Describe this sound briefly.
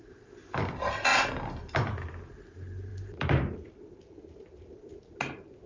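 Metal spoon clinking and scraping against a metal pan and a glass baking dish as chicken and eggplant filling is spooned onto a layer of rice, in a string of separate clinks and scrapes.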